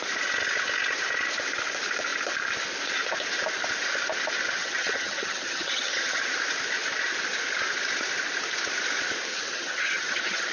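Graphite pencil scratching on paper in quick hatching strokes, faint, in spells, with a few light ticks of the lead against the sheet.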